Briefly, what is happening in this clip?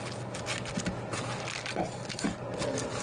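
Hands kneading and squeezing grainy, seasoned Impossible Burger plant-based mince in a stainless steel bowl, with irregular short crackles and squelches as the mixture is worked between the fingers.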